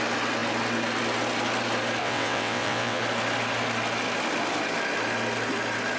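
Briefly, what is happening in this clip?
Small engine driving a cassava grating machine, running steadily at speed just after being started.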